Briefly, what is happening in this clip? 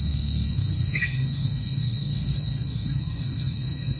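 Steady chorus of insects: a continuous high buzz at two pitches.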